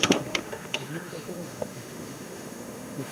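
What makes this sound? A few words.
ambience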